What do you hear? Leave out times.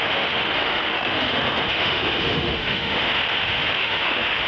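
Skis sliding and scraping over packed snow on a downhill run, a steady hiss, with wind buffeting the microphone in swells.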